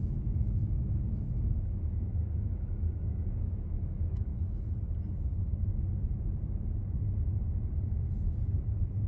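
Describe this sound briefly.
Steady low rumble of a car driving on a town road, engine and tyre noise.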